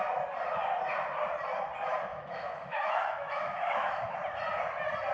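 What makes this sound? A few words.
beagle pack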